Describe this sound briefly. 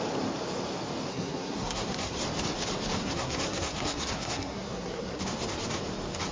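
An eraser rubbed fast back and forth on a sheet of drawing paper, in two runs of rapid strokes.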